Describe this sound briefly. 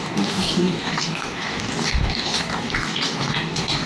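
Bare hands squeezing and turning raw boneless chicken thigh pieces in a thick marinade in a stainless steel bowl: irregular wet squelching and squishing.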